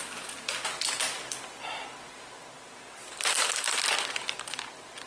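Plastic wrapper of a Sour Patch Kids Oreo cookie package crinkling as it is handled, in scattered crackles with a louder burst of crinkling about three and a half seconds in.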